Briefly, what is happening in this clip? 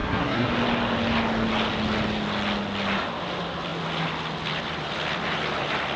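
Twin piston-engine propeller plane landing.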